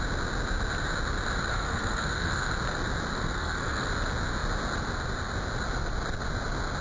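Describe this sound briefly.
Heavy storm surf breaking and washing over the rocks at a river mouth, a loud, steady roar of crashing white water.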